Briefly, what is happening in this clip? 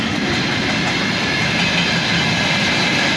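Freight train of hopper wagons rolling over a rail bridge.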